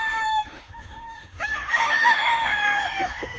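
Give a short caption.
Gamefowl roosters crowing again and again, with clucking between crows.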